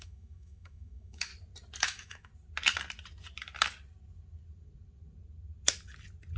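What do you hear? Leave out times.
Scissors snipping paracord several times in a row.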